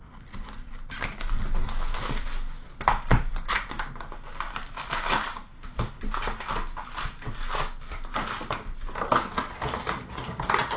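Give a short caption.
An Upper Deck hockey card box being torn open and its foil-wrapped card packs pulled out and handled: tearing cardboard, rustling and crinkling wrappers and a few light knocks.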